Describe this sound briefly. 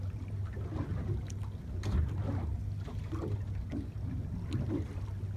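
Water lapping and splashing against the hull of a small fishing boat at sea, over a steady low rumble, with scattered short splashes.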